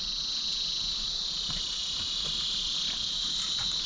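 Insects calling in a steady, high-pitched chorus.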